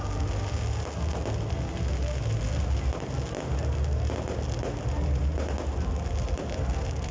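Aerial fireworks bursting: a dozen or more sharp bangs and crackles at irregular intervals, some in quick pairs, over a steady low rumble.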